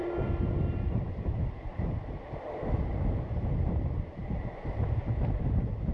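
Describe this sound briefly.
An Indian Railways express train running at speed, heard from an open coach window: the rumble of wheels on the rails mixed with rushing wind.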